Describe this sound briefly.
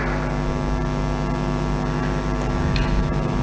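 Steady electrical hum with many overtones throughout.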